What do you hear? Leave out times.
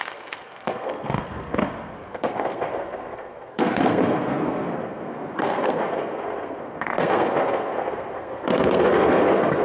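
Fireworks: ground fountains spraying with a dense, continuous crackle and hiss.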